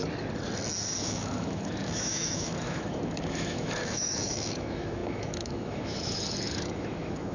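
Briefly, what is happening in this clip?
Spinning fishing reel working quietly, its mechanism whirring and clicking as a hooked bream is played on light tackle.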